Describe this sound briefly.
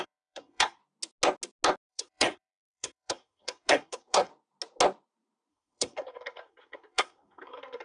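Small magnetic balls clicking sharply as they snap onto one another, irregular single clicks with a few stretches of quick rattling clicks.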